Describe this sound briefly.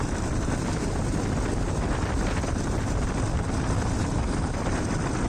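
Massey Ferguson 241 DI tractor's three-cylinder diesel engine running steadily as the tractor drives along the road, heard from the driver's seat with wind noise on the microphone.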